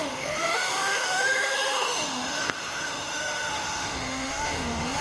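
Small nitro glow engine of an HPI Nitro Star–powered RC snowmobile, revving up and down in quick swells as the sled spins circles in snow. A sharp click comes about halfway through, after which it runs a little quieter.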